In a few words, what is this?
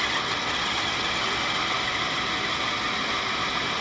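lathe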